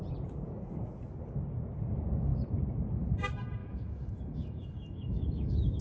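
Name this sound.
thunder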